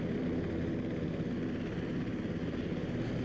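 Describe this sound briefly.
Sikorsky S-92 search-and-rescue helicopter running on the ground with its rotors turning: a steady, loud rotor and twin-turboshaft noise with a high turbine whine over it.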